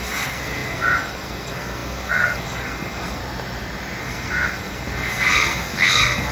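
Crows cawing: a string of short caws, a few scattered at first, then three louder ones in quick succession near the end, over a steady low hum.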